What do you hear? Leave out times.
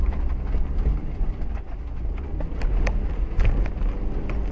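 Nissan Expert station wagon heard from inside the cabin driving a rutted dirt track: engine running under a low rumble, with the body knocking and rattling over the ruts.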